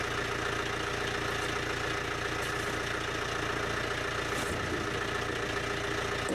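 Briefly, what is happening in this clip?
Tractor engine idling steadily, with a few light metal clicks as parts are fitted by hand.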